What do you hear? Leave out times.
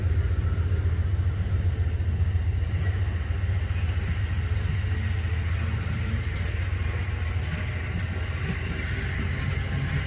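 Amtrak passenger train passing close by.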